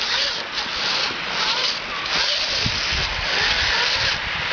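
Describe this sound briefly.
Radio-controlled rock crawler's electric motor and gearbox whirring in short bursts as the throttle is blipped on and off.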